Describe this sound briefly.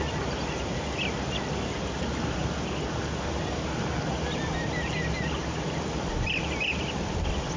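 Outdoor field ambience: a steady hiss with many short, high chirps from birds in the background, coming in clusters through most of the stretch.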